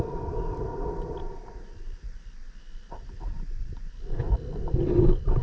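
A diver breathing underwater through a sidemount closed-circuit rebreather (Kiss Sidewinder mCCR): one breath early on, a lull, then a louder breath near the end, with small clicks from the loop.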